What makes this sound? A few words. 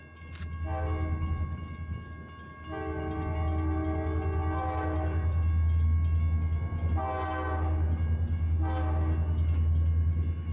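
train horn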